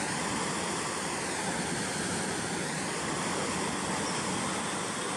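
Water rushing through the open sluices of a canal lock gate and churning into the lock chamber below as it fills: a loud, steady rush.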